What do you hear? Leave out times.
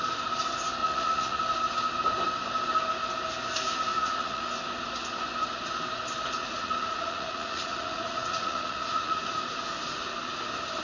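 Running noise inside an N700-series Shinkansen car while the train moves: a steady rumble and hiss with a high whine held over it, and a few faint clicks.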